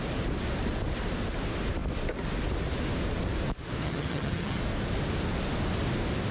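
Loud, steady rush of a whitewater rapid, heard from a kayak running it, with water splashing over the boat. It drops out for an instant about halfway through.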